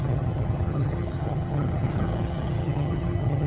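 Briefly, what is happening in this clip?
Inside a Class 376 Electrostar electric multiple unit running at speed: a steady low rumble of the wheels on the track.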